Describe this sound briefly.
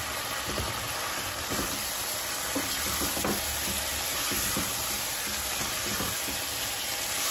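Chicken pieces sizzling in hot oil and spice paste in a nonstick pan, stirred with a silicone spatula.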